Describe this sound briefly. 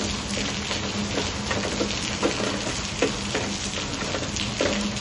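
Steady rain falling on leafy vines, with many individual drops ticking sharply on the leaves.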